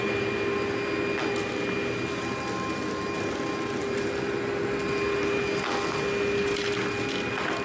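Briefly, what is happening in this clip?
Upright vacuum cleaner running steadily with a humming tone while picking up small dry debris.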